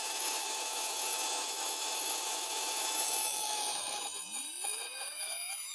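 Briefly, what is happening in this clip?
Small homemade jet engine's turbine spinning at steady speed, a high whine over a hiss.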